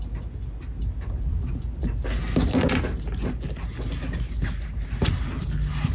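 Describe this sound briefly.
Steel tweezers clicking and scraping on the metal parts of a Seiko 6309 automatic watch movement as its train bridge is pulled.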